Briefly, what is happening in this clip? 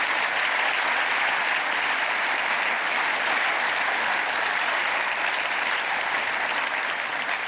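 Audience applauding.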